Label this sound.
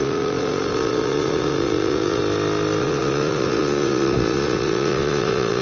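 moped engine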